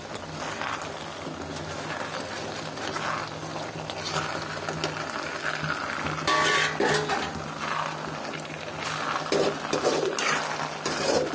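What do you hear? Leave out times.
Chicken chilli sizzling in a kadai (wok) of onion and sauce, with a metal spatula scraping and clinking against the pan as it is stirred.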